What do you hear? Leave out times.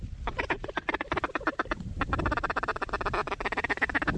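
Wind buffeting the microphone.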